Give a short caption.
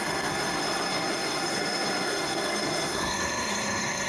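Star JNC25 CNC Swiss-type lathe running, its inverter-driven headstock spindle giving a steady whine of several tones.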